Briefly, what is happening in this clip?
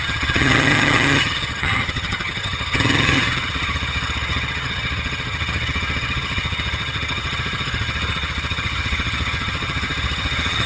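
Single-cylinder four-stroke ATV engine running as the quad rides a bumpy dirt trail.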